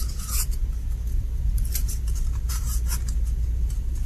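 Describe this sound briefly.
Star stickers being peeled off their paper backing strip and pressed onto a cardboard paper-towel tube: scattered small paper rustles, crinkles and clicks over a steady low hum.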